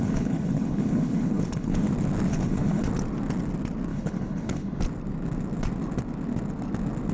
E Congress St, Detroit, MI, USA - USA Luggage Bag Drag 1
Recorded as part of the 'Put The Needle On The Record' project by Laurence Colbert in 2019.
Michigan, United States, 16 September 2019